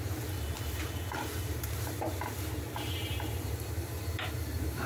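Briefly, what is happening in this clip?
Paratha frying in a nonstick pan: light sizzling with the spatula's scattered taps and scrapes against the pan.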